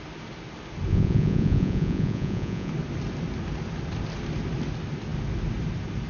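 Thunder breaks suddenly about half a second in and keeps rumbling deep and low, slowly fading without dying away. Steady rain hiss runs underneath.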